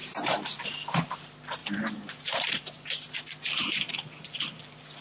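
Month-old Entlebucher puppies scuffling about: scattered light clicks, scratches and rustles of paws and claws on newspaper and toys at irregular moments, over a faint steady hum.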